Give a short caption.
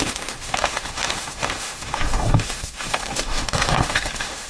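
Paw-shaped blocks of gym chalk being crushed by hand in a plastic tub: dense crunching and crumbling as the blocks break into chunks and powder.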